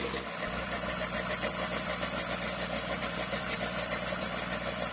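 Sand-dredging pump engine running steadily, a constant droning hum.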